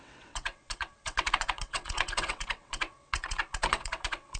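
Typing on a Tandy Color Computer 2 keyboard whose original keycaps now press mechanical key switches on a Keyfix2 board: a quick run of keystrokes starting about half a second in, with a brief pause in the middle.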